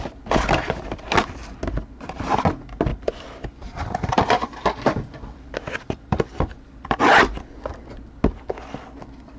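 Trading-card packaging being opened and handled: a run of short rubbing, scraping and tearing sounds from the box and pack wrappers, loudest about seven seconds in.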